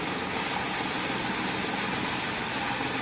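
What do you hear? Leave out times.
Chaff cutter running steadily, its blades chopping green fodder.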